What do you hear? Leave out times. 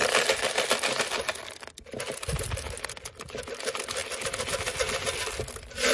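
Dried pea seeds poured from a steel can into a plastic seeder hopper: a dense, continuous rattle of seeds hitting plastic and each other.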